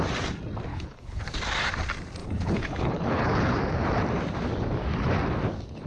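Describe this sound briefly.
Wind buffeting a skier's helmet- or chest-mounted GoPro microphone.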